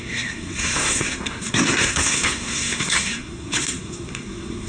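A newspaper page being turned. The newsprint rustles, then gives a sharp, loud crackle about 1.5 s in, followed by more crinkling and two short crisp crackles near 3 and 4 seconds.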